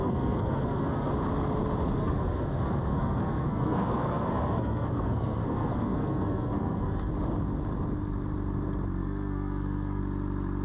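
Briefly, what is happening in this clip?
Honda sport bike engine running at a steady pitch for most of the time.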